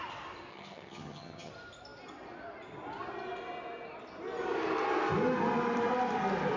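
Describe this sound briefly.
A basketball being dribbled and bounced on a hardwood gym floor during live play, mixed with indistinct shouting voices echoing in a large gym.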